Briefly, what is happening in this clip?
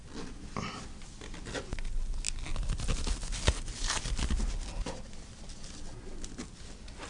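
Dress fabric rustling and a zip being worked up by hand, with scattered small clicks and scrapes.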